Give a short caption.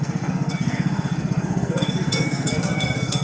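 A small engine idling steadily, with people chatting around it.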